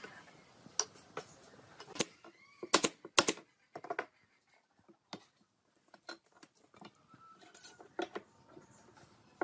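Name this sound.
drill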